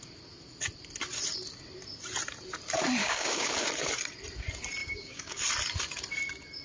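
Dry leaf litter rustling and crackling as a hand pushes through it, with a louder rustle about three seconds in. Near the end a knife trims the stem of a freshly picked wild mushroom.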